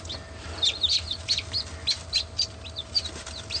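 Newly hatched chicken chicks peeping: a quick run of short, high cheeps, several a second.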